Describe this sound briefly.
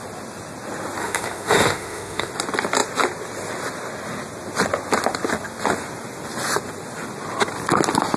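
Blue woven-plastic IKEA bag rustling and crinkling as a kitten paws and scratches at it: scattered short rustles.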